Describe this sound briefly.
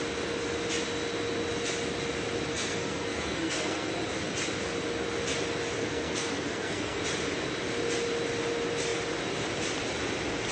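MP-DW-301 dewatering screw press and its sludge-cake conveyor running.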